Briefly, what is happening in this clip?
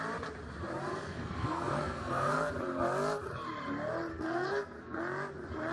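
Supercharged Ford Mustang V8 revving in the engine bay.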